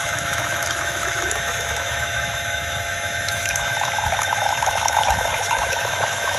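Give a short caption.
Miniature electric water pump running with a steady whine while its jet of water splashes into a small plastic pond.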